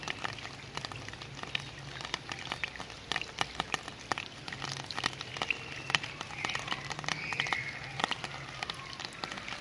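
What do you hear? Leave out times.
Rain falling steadily, with many sharp drops pattering on a hard surface, and frogs croaking on and off.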